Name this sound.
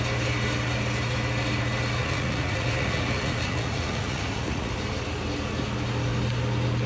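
machinery hum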